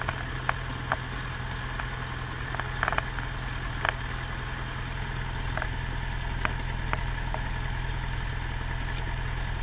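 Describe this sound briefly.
Cessna 172P's four-cylinder Lycoming engine idling after start, heard from inside the cockpit.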